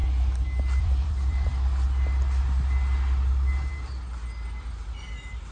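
Bulk feed tanker truck running with a strong low drone that drops off about four seconds in, while a short high beep repeats about once a second.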